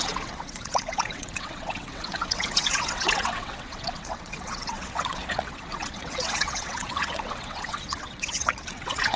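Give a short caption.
Small waves lapping onto a pebble and stone shore.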